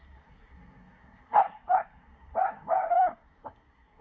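Four-month-old pomsky puppy (Pomeranian–husky cross) giving a string of high-pitched barks starting about one and a half seconds in: two barks, a quick run of about four, then a couple more spaced out. Alert, territorial barking at unfamiliar sounds coming from next door.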